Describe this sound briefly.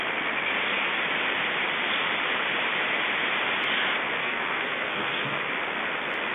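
Steady, even hiss of an outdoor nest webcam's microphone.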